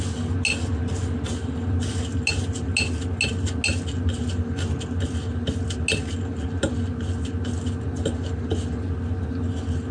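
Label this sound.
fork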